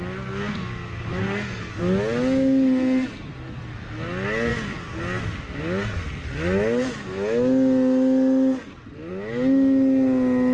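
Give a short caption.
The 800 cc two-stroke twin of a 2016 Polaris Axys RMK 800 snowmobile revving hard in repeated throttle bursts.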